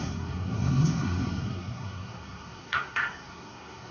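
Kitchen handling sounds as powdered sugar is tipped from a glass bowl into a steel mixer-grinder jar: a low, dull rumble for the first two seconds, then two quick clinks of glassware about three seconds in.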